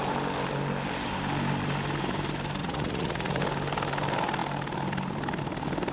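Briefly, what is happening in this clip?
Boeing AH-64D Apache helicopter, with its two General Electric T700-GE-701C turboshaft engines and main rotor at take-off power, lifting off and climbing away in a loud, steady turbine-and-rotor din.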